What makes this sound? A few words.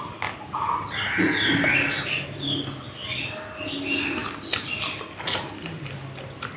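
crow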